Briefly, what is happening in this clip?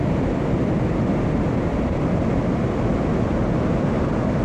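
Steady rushing of water released through the open floodgates of the Inglis Dam spillway.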